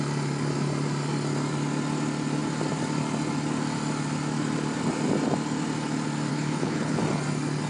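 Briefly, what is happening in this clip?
Quad bike (ATV) engine running steadily under way, with a few sharp knocks from the machine.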